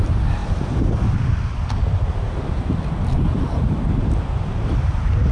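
Strong wind buffeting the camera microphone: a loud, uneven, gusty rumble.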